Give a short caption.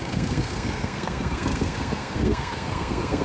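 Nissan Xterra's engine running at low speed as the SUV crawls up out of a sandy rut, a steady low rumble with a couple of brief knocks along the way.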